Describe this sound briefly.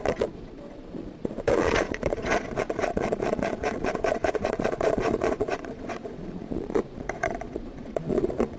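Airsoft guns firing: a few sharp single shots.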